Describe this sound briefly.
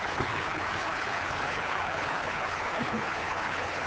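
Audience applauding steadily.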